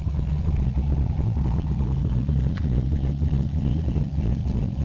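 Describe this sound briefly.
Modified GM LS-series V8 running loud with a deep, steady rumble.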